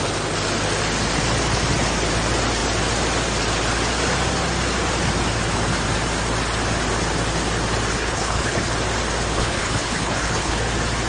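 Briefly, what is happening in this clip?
A jeep wading through deep floodwater: a steady rush of water churning against the front and body, with the engine running low and even underneath.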